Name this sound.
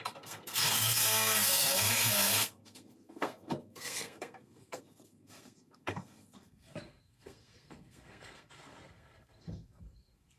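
drill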